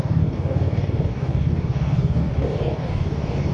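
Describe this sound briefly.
Road vehicle driving steadily, its engine running and tyres and road noise forming a constant low rumble, with a few brief faint higher sounds from the traffic around.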